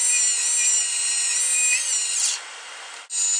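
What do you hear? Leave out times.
Mini lathe cutting aluminium.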